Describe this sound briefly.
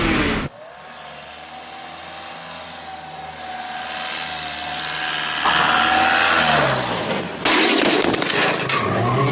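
Car-crash clips cut together.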